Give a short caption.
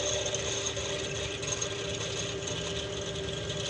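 Mini milling machine running with a steady mechanical whine while a hole is cut through a mild steel connecting rod.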